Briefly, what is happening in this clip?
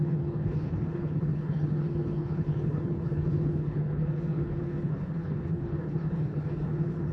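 Cabin noise inside an Airbus A320 taxiing, its jet engines at taxi power: a steady drone with a strong low hum and a fainter higher tone that comes and goes.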